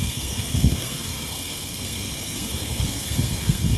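Steady hiss of compressed gas being bled slowly out through a refrigeration manifold gauge set and hoses during an air-conditioner compressor compression test, with a few low thumps about a second in and again near the end.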